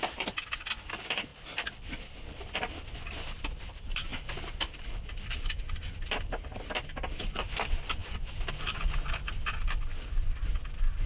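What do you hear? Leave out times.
Irregular metallic clicks and clinks of a ratchet and 10 mm socket working on a bolt of the cast aluminium upper timing cover of a Renault D4F petrol engine.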